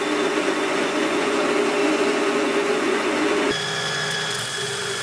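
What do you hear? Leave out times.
Hand-held power tools grinding the steel of a knife tang. First comes a steady grinding noise.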